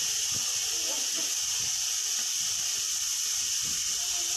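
Spice paste frying in hot oil in a karai, a steady sizzle with small bubbles popping. This is the masala being cooked down (kashano) before the fish goes in.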